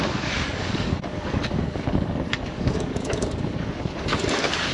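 Wind buffeting the microphone on a small open boat at sea, with a few light knocks and clatters as a lobster pot is handled and lifted over the side.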